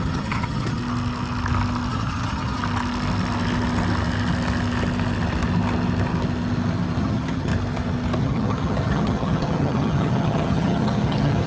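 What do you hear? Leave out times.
Hornby OO gauge model train running on sectional track: a steady electric motor hum with the clicking and rattling of wheels on the rails.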